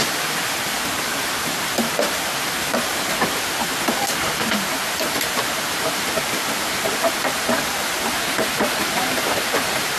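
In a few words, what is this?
knocking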